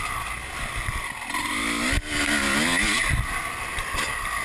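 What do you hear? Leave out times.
Off-road motorcycle engine revving up and dropping back again and again as the rider accelerates and shifts.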